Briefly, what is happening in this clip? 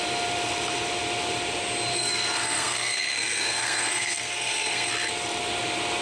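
Table saw motor spinning up.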